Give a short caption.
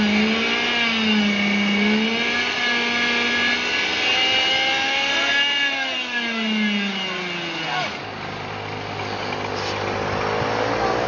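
A pack of racing go-kart engines revving, their pitch rising and falling with the throttle through the corners.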